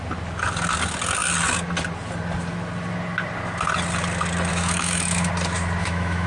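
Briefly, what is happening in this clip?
Handheld glue tape runner (glue mouse) drawn across paper card in several short strokes, its dispensing mechanism clicking and rasping with each pass.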